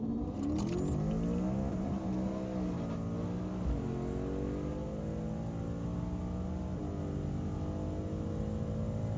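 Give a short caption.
2016 Ford Mustang GT's 5.0 V8 launching hard and accelerating through the gears on a quarter-mile drag pass, heard from inside the car: the engine pitch climbs and drops back at each upshift.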